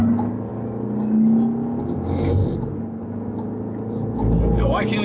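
Steady drone of a car's engine and tyres heard from inside the cabin while driving, with a low rumble swelling shortly before a voice comes in near the end.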